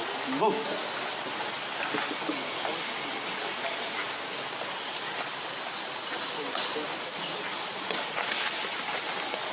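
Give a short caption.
Steady insect chorus: a continuous high buzz with a thin, unbroken high whine on top.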